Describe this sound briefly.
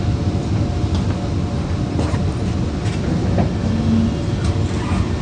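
Singapore MRT electric train heard from inside the carriage as it starts to move off from a station: a steady low rumble.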